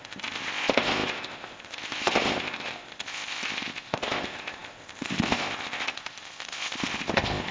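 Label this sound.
firework cake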